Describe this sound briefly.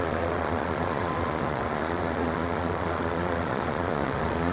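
Steady city traffic noise.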